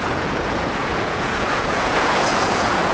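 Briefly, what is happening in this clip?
Road traffic: cars driving past on a busy street, a steady rush of tyres and engines that swells and fades as each vehicle goes by.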